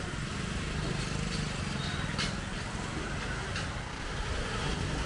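Road traffic: a steady low engine-and-tyre rumble from passing vehicles, with a few short sharp sounds over it.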